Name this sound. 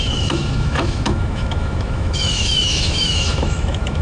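screwdriver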